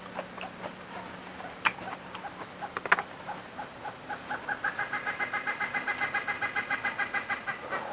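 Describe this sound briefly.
Close-miked eating of soft, ripe jackfruit bulbs, with a few sharp wet mouth clicks.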